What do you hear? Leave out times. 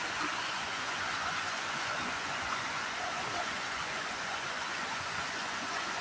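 Steady rushing of flowing river water, with a few faint low thumps.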